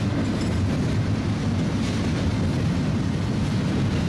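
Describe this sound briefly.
Double-stack intermodal freight train's well cars rolling past at steady speed: a loud, continuous rumble of steel wheels on rail, with a few faint clicks here and there.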